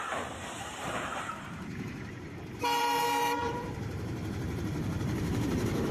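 A train horn gives one short blast, under a second long, about three seconds in. Then comes the rumble of a train rolling past, which grows louder toward the end.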